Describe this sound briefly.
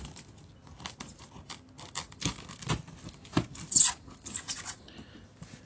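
Scissors snipping and scraping along the packing tape on a cardboard box seam: a run of irregular clicks and short scratchy rustles.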